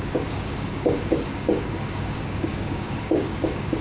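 Marker pen writing on a board: about eight short strokes and taps as an equation is written, the loudest a little after one second and again just past three seconds.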